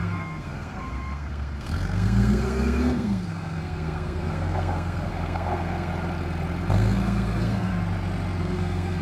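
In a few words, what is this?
backhoe engine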